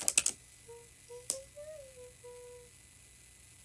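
A quick run of light clicks or taps, then a woman softly humming a few notes that rise and fall, with one more click partway through.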